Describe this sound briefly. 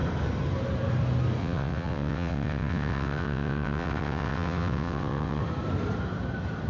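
Tomorrowland Transit Authority PeopleMover ride vehicle moving along its elevated track.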